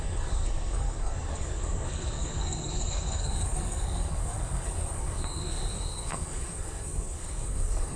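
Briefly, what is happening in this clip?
Insects singing in late summer.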